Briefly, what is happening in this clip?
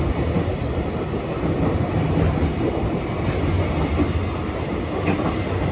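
A long container freight train, an EF210 electric locomotive hauling 24 Koki container wagons, rolling past steadily. Its wheels clatter over the rail joints in a repeating clickety-clack over a low rumble.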